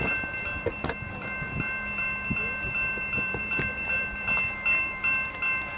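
An approaching freight train's horn sounding from a distance as a steady chord of high tones, over a faint low hum. Wind knocks on the microphone and one sharp click come through about a second in.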